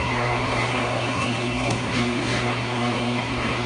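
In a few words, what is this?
CNC mill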